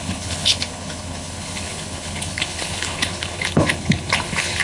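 A cat starting to eat from a food dish: faint small clicks and patter of chewing, with one sharp knock about four seconds in and a smaller one just after.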